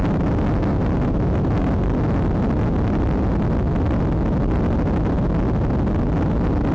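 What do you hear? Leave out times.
Boeing 737's jet engines at takeoff thrust, heard from inside the cabin during the takeoff roll: a very loud, steady noise, heaviest in the low end.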